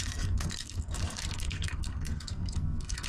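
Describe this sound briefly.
A trading-card pack wrapper being torn open and crinkled by hand.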